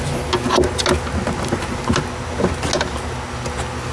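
A few separate sharp clicks and knocks of a hand tool and bolts against a bedliner-coated panel as the bolts are worked to seat into their T-nuts, the loudest about a second in and near three seconds in, over a faint steady hum.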